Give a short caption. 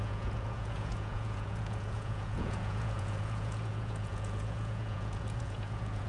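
Claas Arion 650's 6.8-litre six-cylinder diesel running steadily under load while pulling a Lemken five-furrow reversible plough, a constant drone with a faint high whine. Scattered clicks and knocks from the plough working the soil, and some wind noise on the microphone.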